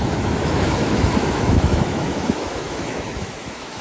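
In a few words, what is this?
surf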